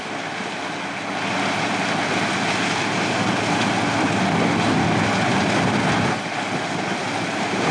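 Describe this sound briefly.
Sugarcane harvester and the haul-out tractor beside it running while cutting and loading cane: a steady, loud din of engines and machinery that swells louder a few times.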